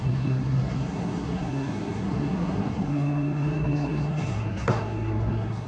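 A low, steady motor hum, with one sharp click about four and a half seconds in.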